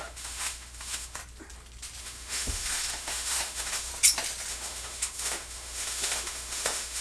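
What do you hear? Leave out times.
Packaging being handled: irregular rustling and crinkling of bubble wrap and paper shred as a wrapped item is lifted out of a box, with a few small clicks and taps of cardboard.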